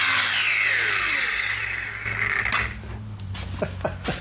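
Cordless angle grinder with a cutting disc coming off its cut through a water heater's gas pipe and spinning down, its whine falling in pitch over about two seconds. A few small clicks follow near the end.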